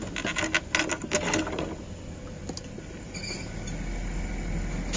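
Light metallic clinks and knocks of tools and steel parts being handled, bunched in the first two seconds, then a quieter steady background.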